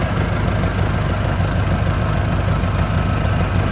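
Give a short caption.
John Deere 5620 tractor's diesel engine idling steadily.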